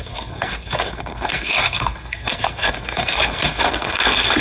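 Small cardboard blind box being handled and its flaps pried open by hand: a string of sharp paperboard clicks, scrapes and rustles.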